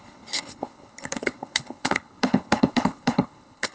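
Clicks of a computer keyboard and mouse in a small room: a few scattered clicks, then a quick run of about a dozen in the second half.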